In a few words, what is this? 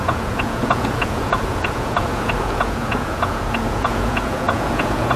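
turn signal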